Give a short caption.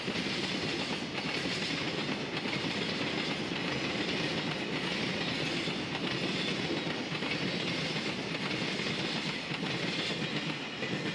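Container freight train behind an EF210 electric locomotive rolling past on steel rails: a steady rush of wheel noise with regular clickety-clack as the wagons cross the rail joints.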